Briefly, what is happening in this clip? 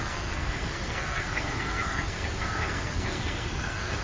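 Wetland ambience: several birds calling in the background with short repeated notes and falling whistled slurs, over a steady low rumble.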